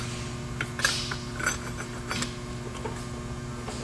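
Light, irregular metallic clicks and clinks as steel and friction clutch plates are slid one by one onto the splines of a ZF 5HP24 automatic transmission's clutch pack, over a steady low hum.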